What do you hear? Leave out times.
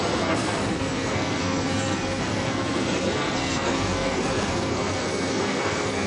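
Sawmill machinery running steadily and loud.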